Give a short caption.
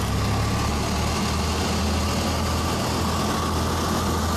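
Diesel railcar heard from inside the carriage, its engine running with a steady low drone as it pulls away.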